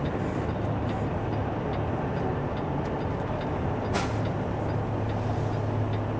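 Semi-truck's diesel engine running steadily at low speed, heard inside the cab, with a light regular ticking throughout and one brief sharp sound about three and a half seconds in.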